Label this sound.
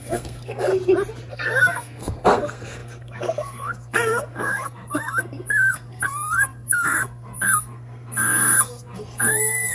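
puppy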